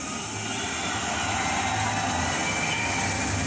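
Steady low background noise: an even hiss with a low hum underneath, slowly growing a little louder.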